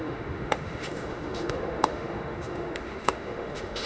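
Pickleball dink rally: paddles popping the hollow plastic ball three times, about a second and a quarter apart, with fainter ticks of the ball bouncing on the court between hits.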